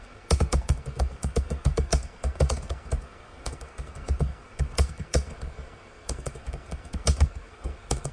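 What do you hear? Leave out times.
Computer keyboard being typed on at an ordinary copy-typing pace.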